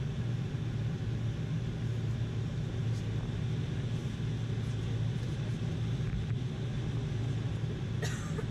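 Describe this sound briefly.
Cabin noise of an Embraer E190 taxiing: a steady low rumble from its GE CF34-10E turbofans at taxi power.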